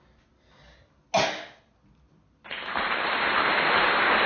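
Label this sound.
cough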